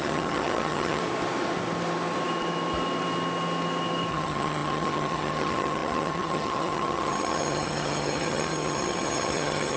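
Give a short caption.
Taiwan Railways EMU700 electric multiple unit rolling into a station platform and braking.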